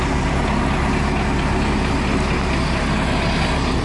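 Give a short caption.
Diesel engine of a MAZ truck running steadily to power its HMF 2120 loader crane.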